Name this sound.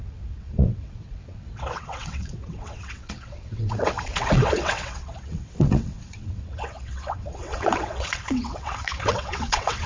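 fish splashing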